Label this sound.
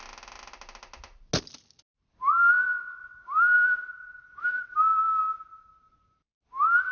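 whistling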